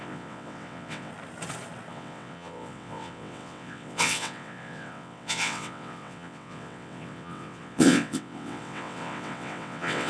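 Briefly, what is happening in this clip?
Vegetable broth with squash, string beans and malunggay leaves simmering in an aluminium wok, a steady low bubbling hiss. About ten sharp, irregularly spaced knocks of a utensil against the metal pan sound over it.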